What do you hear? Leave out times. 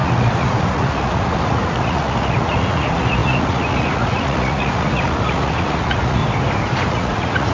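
Steady low hum of distant traffic with birds calling over it: a few faint calls.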